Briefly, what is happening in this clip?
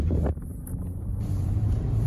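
2002 Honda Civic coupe's four-cylinder engine heard from inside the cabin while driving.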